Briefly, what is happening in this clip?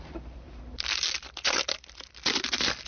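Packaging crinkling and crackling as it is handled and torn open.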